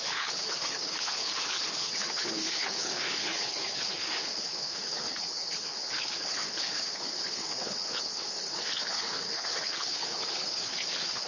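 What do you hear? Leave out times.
Steady high-pitched chorus of insects buzzing without a break, with a few brief rustles and sharp clicks scattered through it.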